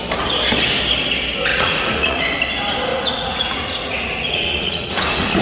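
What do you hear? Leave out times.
Badminton rackets striking a shuttlecock in a doubles rally, a string of sharp hits, over the steady chatter and calls of a crowd of spectators in a large, reverberant hall.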